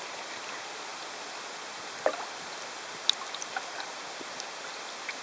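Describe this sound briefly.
Water rushing and splashing along the hull of a 900 mm carbon-fibreglass radio-controlled sailing yacht heeled over under sail, heard from a camera on its deck, with wind on the microphone.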